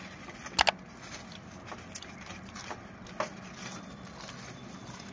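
Crisp potato wafers crunching and crackling as they are eaten and broken by hand, with a sharp double crack about a second in and a few fainter cracks after.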